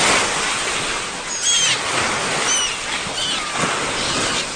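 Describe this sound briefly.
Ocean waves breaking and washing on a beach.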